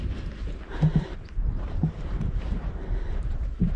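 Wind rumbling on the microphone, with irregular footsteps on a grassy path.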